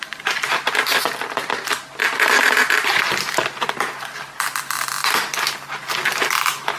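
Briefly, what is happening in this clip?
Hands working the wiring and receiver board of a foam RC flying wing: irregular crinkling, rubbing and small clicks of wires, plastic clips and polystyrene foam being handled.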